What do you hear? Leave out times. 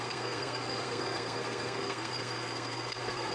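Large metal lathe running steadily while single-point cutting the third start of a three-start thread.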